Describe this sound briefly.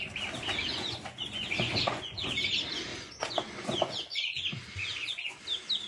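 A brood of five-day-old chicks peeping continually, many short high cheeps overlapping one another, with a few soft knocks among them.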